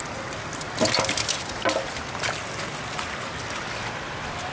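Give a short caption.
Shallow floodwater sloshing and trickling.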